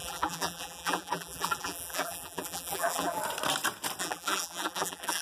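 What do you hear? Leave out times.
Irregular clatter of pack mules' hooves on a gravel road, mixed with wooden planks lashed to their pack saddles knocking and scraping as the ends drag along the ground.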